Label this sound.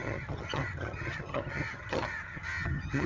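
bird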